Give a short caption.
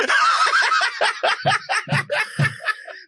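Several people laughing together, high-pitched and in quick, overlapping pulses.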